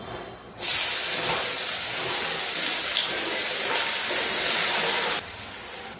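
Chopped onion dropped into hot oil with whole spices in a kadai, sizzling loudly all at once about a second in as it is stirred with a spatula. About five seconds in the sizzle drops suddenly to a faint hiss.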